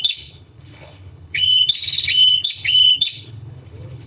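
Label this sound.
tailorbird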